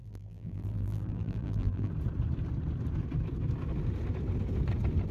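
RYKO SoftGloss MAXX rollover car wash running its spinning side brushes against the car, heard from inside the cabin. A low, churning rumble sets in about half a second in and grows steadily louder as the brushes close in.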